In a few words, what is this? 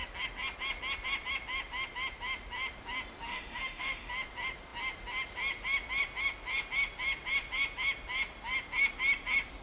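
falcon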